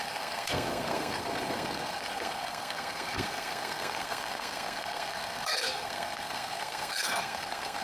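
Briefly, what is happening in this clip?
A gas camp stove burner hisses steadily under a pot.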